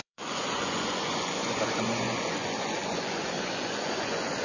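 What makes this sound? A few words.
river water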